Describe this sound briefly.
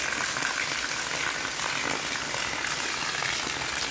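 Steady rain falling on dirt and gravel at night, a continuous hiss full of small drop ticks, with water splashing into a puddle.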